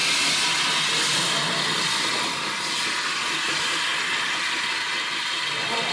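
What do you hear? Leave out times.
Victorian 0-4-0 saddle tank steam locomotive No. 1340 'Trojan' pulling away with a carriage.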